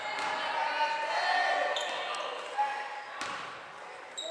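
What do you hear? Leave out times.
Indoor basketball game sound in a gym: a basketball bouncing on the hardwood court with scattered sharp knocks, under voices calling out from players and spectators.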